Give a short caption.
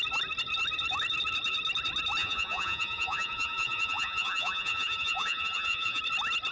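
Night chorus of many frogs calling: several high, pulsing trills held continuously and layered together.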